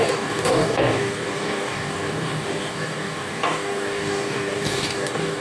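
A dish knocking twice against a clay cooking pot, about a second apart, just after coconut milk has been poured in, then a fainter knock later on. A faint steady hum runs underneath.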